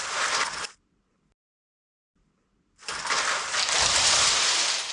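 Lego bricks crashing down and clattering as a model is knocked apart: a dense rush of plastic rattling that cuts off about a second in, then the same crash starts again about three seconds in, as the clip loops.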